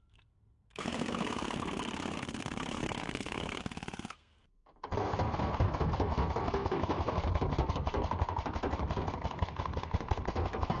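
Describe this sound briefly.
A full-auto BB submachine gun fires two long bursts, a fast rattle of shots, with BBs striking aluminium drink cans. A few light clicks come first.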